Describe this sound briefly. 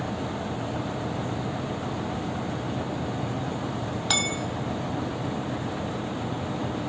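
Heavy diesel engine running steadily at idle.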